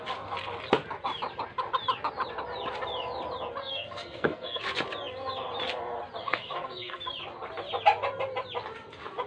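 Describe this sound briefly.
Roosters crowing, with three loud crows.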